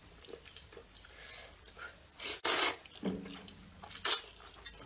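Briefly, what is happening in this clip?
Mukbang eating sounds.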